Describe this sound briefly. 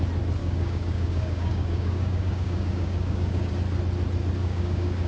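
River ferry's engine running steadily under way, a constant low drone.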